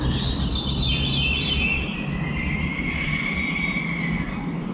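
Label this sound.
bird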